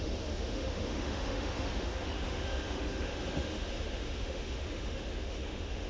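Steady low rumble and rushing air in the cockpit of a DG1000 glider as it lands on a grass airfield.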